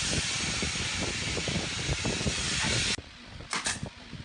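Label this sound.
nail gun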